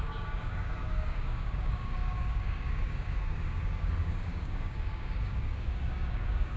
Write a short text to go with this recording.
walking, Aircraft flying through, Environmental sounds, birds sound, Binaural recordings, Zoom H4n+ Soundman OKM II + Rode NT4